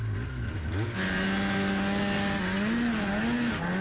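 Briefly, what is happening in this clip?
2003 Polaris RMK 700 snowmobile's two-stroke twin engine pulling away under throttle.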